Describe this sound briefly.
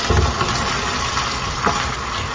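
Wooden spatula stirring sweet and sour pork in a frying pan, with rapid taps and scrapes against the pan over the sizzle of the sauce.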